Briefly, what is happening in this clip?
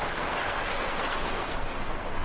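Water rushing and splashing past an inflatable dinghy under way on a small electric outboard.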